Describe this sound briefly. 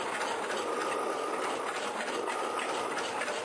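1910 Hornsby 2 hp single-cylinder hot-bulb engine running, a steady mechanical clatter of rapid clicks.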